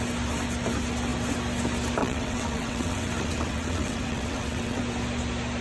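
Steady mechanical hum with one steady tone underneath, and a single sharp click about two seconds in, while a diesel fuel filter canister is being spun off by hand.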